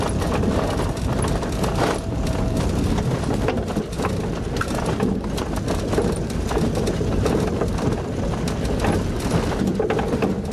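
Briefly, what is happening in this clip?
Truck driving on a rough dirt road, heard from inside the cab: a steady low engine and tyre rumble with constant rattles and knocks from the bumpy, gravelly track.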